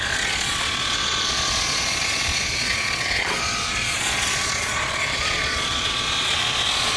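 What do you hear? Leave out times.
Premier One electric sheep-shearing clippers running steadily as the fleece is sheared off a ram, the motor's whine rising and falling a little with the load.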